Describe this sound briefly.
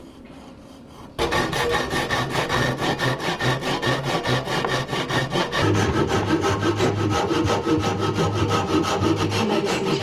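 Hand tools working wood: quick, rhythmic rasping strokes of a blade shaving and sawing a wooden pattern.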